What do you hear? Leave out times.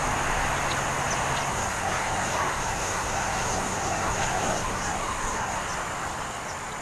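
Outdoor field ambience: a steady high-pitched insect trill over a constant broad hiss, with scattered short high ticks.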